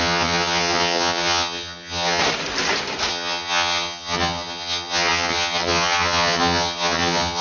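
Plastic food packaging rustling and crinkling as packets are handled and put onto pantry shelves, dying away near the end.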